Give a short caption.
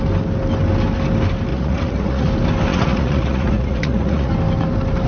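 Cabin noise of an Airbus A330-300 on its landing rollout: a loud, steady rumble from the engines and the wheels on the runway, with the thrust reversers deployed as it slows.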